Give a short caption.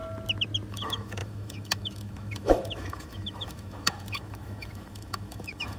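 Young chicks peeping and chirping while feeding, with scattered sharp taps that fit beaks pecking on the plastic feeder.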